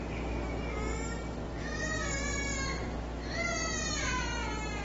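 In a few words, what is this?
cat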